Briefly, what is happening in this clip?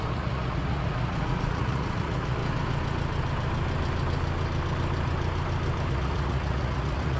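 Oliver Super 44's four-cylinder flathead engine idling steadily.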